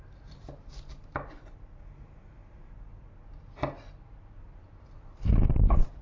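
Chef's knife cutting broccoli florets on a wooden cutting board. A couple of single taps of the blade on the board come first, then a quick run of several loud chops near the end.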